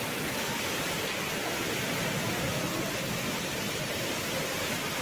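Heavy rain and floodwater pouring down steps in a cascade, a steady rushing hiss.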